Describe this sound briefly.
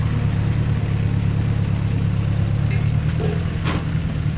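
Vintage Ford tractor engine running steadily as the tractor drives across the yard. It grows louder as it passes close.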